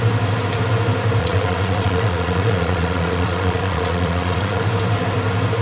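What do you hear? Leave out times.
Steady mechanical hum, with a few faint clicks of a metal spoon against the pot as soup is stirred.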